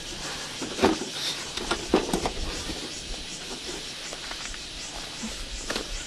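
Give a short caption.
Knocks and clicks of a white folding table being set up and pressed into place.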